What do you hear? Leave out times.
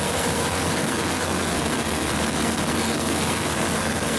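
A light high-wing aircraft's two-cylinder engine and propeller in steady cruise flight, heard loud from inside the cockpit: a constant drone with a steady hum and rushing wind, unchanging throughout.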